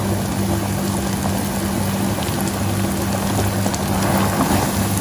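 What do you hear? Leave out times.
Flour-coated chicken pieces deep-frying in hot oil: a steady, dense sizzle full of fine crackles, over a low steady hum.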